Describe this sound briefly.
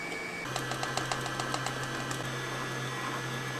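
Electric kitchen mixer motor running steadily.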